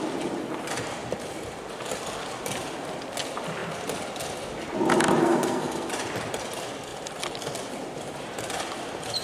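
Wooden chess pieces clacking down on a wooden board and a chess clock being tapped in quick blitz moves, a string of short sharp clicks over steady background noise. A louder, longer sound comes about four and a half seconds in, while both players have their hands at the board.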